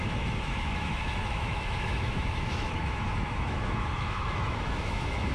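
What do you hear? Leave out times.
Wind rushing over the microphone on a road bicycle descending fast: a loud, steady rush with a constant whining tone above it.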